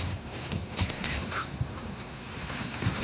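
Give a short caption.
Footsteps and a hand rustling through moss, twigs and dry pine needles on a forest floor while mushrooms are picked, with scattered sharp snaps and clicks.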